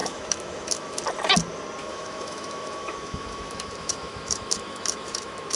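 Scattered, irregular clicks of a computer mouse and keyboard during computer work, over a faint steady tone.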